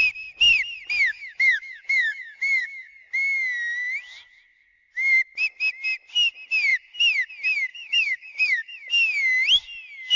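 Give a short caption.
Whistling: a quick run of short chirping whistle notes at about the same high pitch, many sliding down.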